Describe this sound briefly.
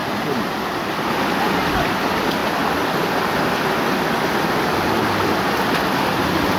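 Shallow stream running over rocks.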